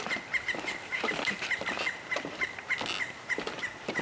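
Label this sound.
footsteps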